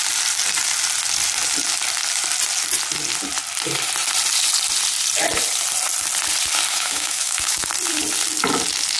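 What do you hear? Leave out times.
Butter and sugar sizzling in a hot nonstick frying pan as they melt into caramel.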